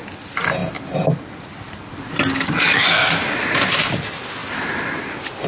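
A few separate knocks and light clinks from a small iron wok being handled on its metal trivet over a wood fire, the sharpest about two and a half seconds in.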